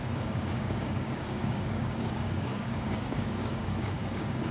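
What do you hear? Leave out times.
Drawing pencil scratching on paper in short, irregular strokes. A faint steady low hum runs underneath.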